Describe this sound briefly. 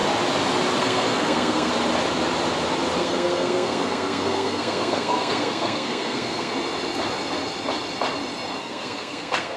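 EF65 electric locomotive and two flat wagons loaded with rail rolling past and away, the running noise fading steadily.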